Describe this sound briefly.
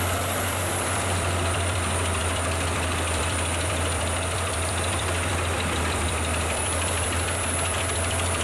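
Albach Diamant 850 hp wood chipper running under load while chipping logs and blowing the chips out of its spout.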